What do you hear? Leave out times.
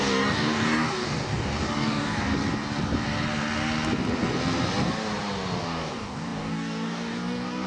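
Dirt bike engine revving as it is ridden, its pitch rising and falling again and again with the throttle.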